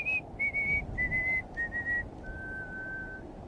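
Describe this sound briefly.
A person whistling a tune.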